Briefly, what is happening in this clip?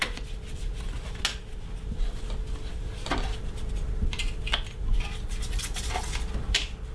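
A small paintbrush dusting an industrial sewing machine. The brush is worked over the machine's head, and its handle and bristles knock and scrape on the hard casing, giving irregular light clicks and taps, about a dozen, over a low steady hum.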